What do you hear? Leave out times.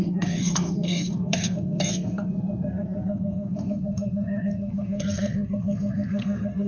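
Knife chopping guava inside a steel mug.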